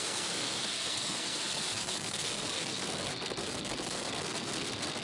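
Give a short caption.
Dense fireworks barrage: many crackling star shells bursting at once, heard as one loud, continuous crackling roar.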